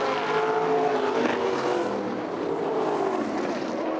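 Winged sprint cars' V8 engines racing on a dirt oval, several engines overlapping, their pitch rising and falling as the cars power through the turns and pass.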